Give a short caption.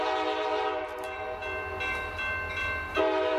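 Diesel locomotive horn sounding a string of long blasts for a grade crossing as the train approaches.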